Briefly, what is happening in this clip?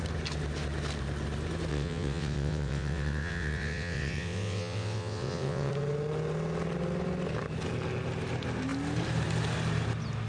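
Koenigsegg One:1's twin-turbo V8 running at low revs as the car rolls off slowly on light throttle.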